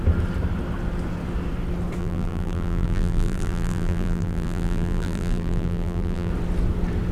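Wind rumbling on the microphone in a small open boat, with a steady low hum running underneath.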